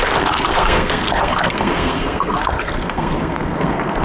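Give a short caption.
Swollen trout stream running and gurgling around a wader standing in it, with small splashes and ticks throughout.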